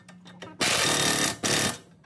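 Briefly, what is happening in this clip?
Impact wrench hammering the 21 mm strut-to-knuckle nuts tight on a front strut, in three rattling bursts.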